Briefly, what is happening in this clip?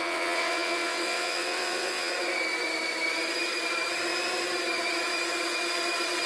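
Small quadcopter drone's electric motors and propellers whining in flight.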